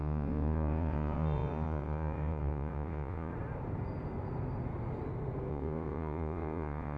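Steady street traffic: engines of passing motorbikes and cars making a continuous low rumble, a little louder about half a second in.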